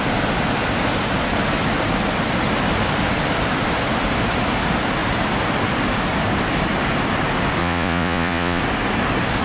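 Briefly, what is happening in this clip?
A waterfall and the whitewater rapids below it: a loud, steady rush of falling and churning water that does not change.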